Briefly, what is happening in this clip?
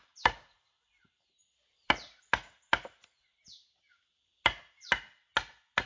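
Wooden mallet striking a chisel cutting a mortise into a wooden beam: sharp knocks in quick groups of three to six blows, with short pauses between groups.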